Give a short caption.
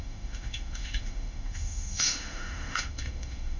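Small taps and clicks from a candle in a clear glass holder being handled and lit on a cloth-covered table.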